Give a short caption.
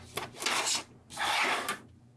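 Small metal magnetic balls clicking as they snap together and apart under the fingers, an irregular patter of sharp clicks.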